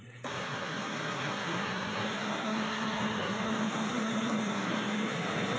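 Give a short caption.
Toyota HiAce van's engine idling steadily.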